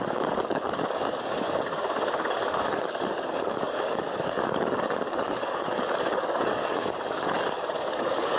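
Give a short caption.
HM Coastguard search-and-rescue helicopter lifting off close by and climbing away: loud, steady turbine noise and rapid rotor chop.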